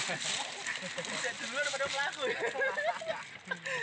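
Indistinct voices of several people talking at once, not close to the microphone.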